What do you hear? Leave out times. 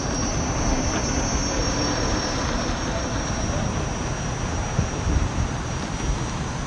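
Wind buffeting the microphone of a camera mounted low on a moving Gotway electric unicycle, mixed with the rumble of the wheel on pavement.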